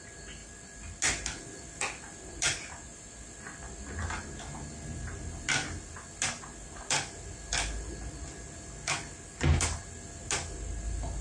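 A thin stick tapping against a glass jar while a thick mixture is stirred: faint, irregular clicks, about a dozen, the loudest nearly nine and a half seconds in.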